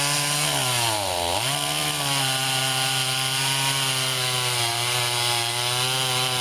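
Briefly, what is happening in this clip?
Stihl 026 two-stroke chainsaw cutting through a log at high revs, its pitch sagging several times as the chain loads up in the wood.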